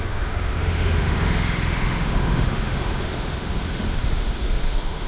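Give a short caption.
Vehicle noise.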